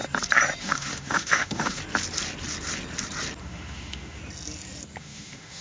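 Stone muller rocked and rolled over chopped onions on a stone grinding slab (sil-batta), crushing and scraping in quick irregular strokes, then stopping about three seconds in.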